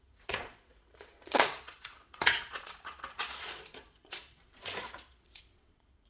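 Sharp, irregular clicks and knocks, about six spread over several seconds and the loudest two near the middle, from dip containers and a glass dip bowl being handled and set down on a table.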